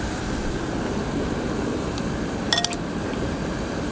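Chicken sizzling on a hot flat-top griddle, a steady hiss. Metal tongs clink sharply against a glass bowl a couple of times about three seconds in, and once more near the end.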